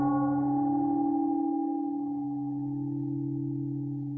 Rue de l'Église, Flines-lès-Mortagne, France - Flines-Lez-Mortagne (Nord) - église
Flines-Lez-Mortagne (Nord)
église - Tintement manuel cloche grave